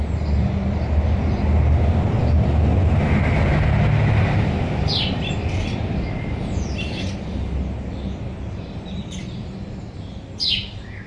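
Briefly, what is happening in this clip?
A sparrow chirping.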